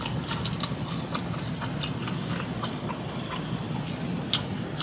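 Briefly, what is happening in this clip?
A person chewing a mouthful of a roast beef slider with onion rings and pickles, close to the microphone.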